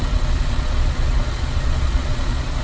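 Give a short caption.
Steady ambient background noise: a low, even rumble with a faint hum that does not change.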